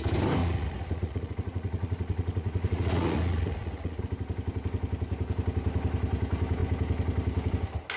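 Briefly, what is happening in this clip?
Suzuki four-stroke single-cylinder motorcycle engine running with a reground intake camshaft, its throttle blipped about a dozen times in short revs over a steady idle. The owner judges the engine noise normal after the cam change.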